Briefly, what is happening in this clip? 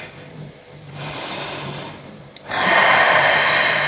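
A person breathing slowly and audibly while holding a yoga pose.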